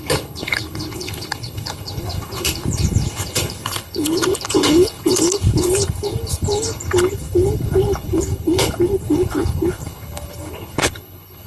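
Puppies suckling at their mother, with small wet clicks and smacks, while a bird calls a run of about a dozen short low notes in the middle. A single sharp knock near the end.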